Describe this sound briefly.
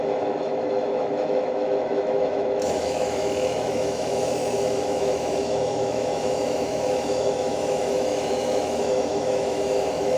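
Pedestal grinder motor running with a steady hum while a steel cleaver blade is held against its spinning abrasive wheel.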